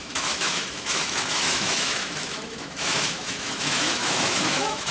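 Bubble wrap and a plastic sleeve crinkling and rustling as they are pulled off a tennis racket, in uneven surges of handling.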